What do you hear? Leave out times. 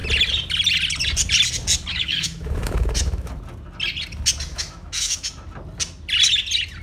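A flock of budgerigars chattering, a continuous jumble of short chirps, squawks and warbles.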